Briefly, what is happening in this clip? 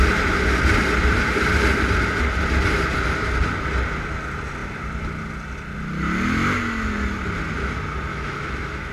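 ATV engine running at cruising speed on pavement, with tyre and wind noise.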